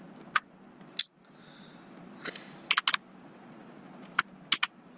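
Computer keyboard being typed on: a scattered handful of sharp key taps, some in quick runs and some alone with pauses between, over a steady background noise.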